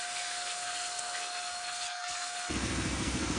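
Sandblast cabinet gun blasting the starter end cap: a steady hiss with a constant whistle, broken off briefly about two seconds in. Near the end the blasting stops, and a louder, low, rapidly pulsing machine sound starts running in its place.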